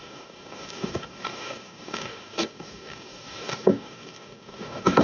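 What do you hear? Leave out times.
Handling noises as a ballistic gel block and cotton cloth layers are set up on a wooden bench: a few sharp knocks and taps with cloth rustling between them.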